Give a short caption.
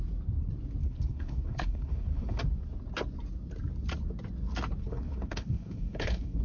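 Truck driving on a rough dirt road: a steady low engine and road rumble, with a dozen or so sharp clinks and rattles of loose gear jolting.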